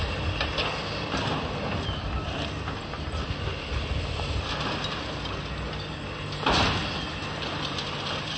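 Komatsu high-reach demolition excavator's diesel engine running steadily while the machine breaks up a concrete building, with scattered knocks and clatter of breaking concrete and rubble. One loud crash of falling debris comes about six and a half seconds in.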